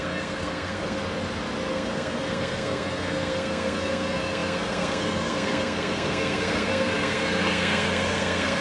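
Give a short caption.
Ride-on Hydro Sopper water-removal roller running with a steady engine drone.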